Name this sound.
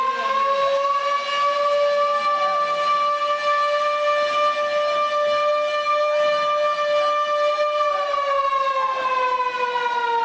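siren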